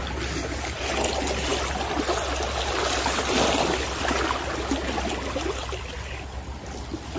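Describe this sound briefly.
Small waves lapping and splashing against the shoreline rocks, coming and going unevenly over a steady low hum.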